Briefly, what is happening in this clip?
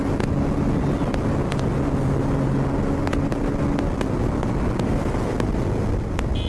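Motorcycle running at steady road speed with heavy wind noise on the rider's microphone.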